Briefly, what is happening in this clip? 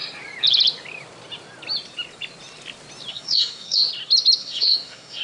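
Male common reed bunting singing.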